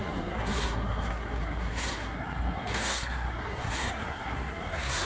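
A truck engine runs steadily with a low rumble, while shovels and a lute scrape hot asphalt mix about once a second.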